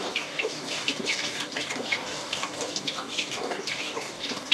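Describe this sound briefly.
Aquarium water splashing and trickling where the surface is churned to foam, likely by a filter return: a continuous patter of small drips and splashes over a faint steady hum.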